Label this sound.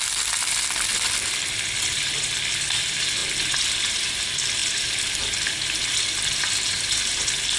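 frying food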